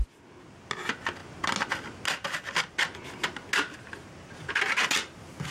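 A low steady hum cuts off under half a second in. Then an orange plastic filter sheet is handled and pushed into the front slots of a 76-LED video light, giving a run of sharp plastic clicks and rattles over about four seconds.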